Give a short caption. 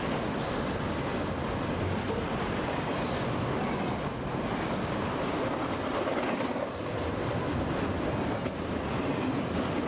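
Union Pacific diesel locomotives passing close.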